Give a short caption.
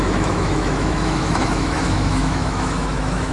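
Steady rumble of a heavy engine running, with a low hum.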